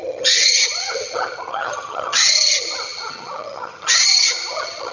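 Barn owl screeching: three harsh, rasping screeches, each about half a second long, coming roughly every two seconds.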